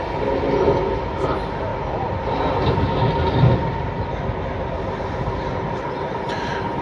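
Heavy tow truck's diesel engine running as it drives slowly up an alley towing a food truck, with a steady high whine over the engine noise.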